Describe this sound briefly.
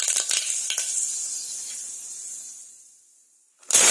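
Chopped onion, green chillies, garlic and curry leaves sizzling in hot oil in a stainless steel pressure cooker, with a steel spoon stirring and scraping against the pan. A few clinks and a short gap come first.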